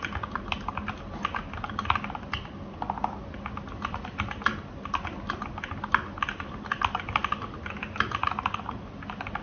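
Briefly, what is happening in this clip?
Continuous fast typing on an FL Esports MK870 tenkeyless mechanical keyboard with lubed Durock Lavender switches, PBT keycaps and a stainless steel plate: an unbroken, even run of keystroke clicks, recorded on a phone.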